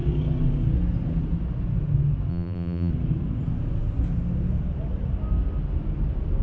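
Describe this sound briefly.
Street traffic ambience: a steady low rumble of passing cars.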